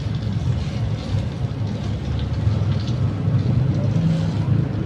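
Sausages frying in hot melted butter in an electric grill pan, a steady sizzle over a low steady hum.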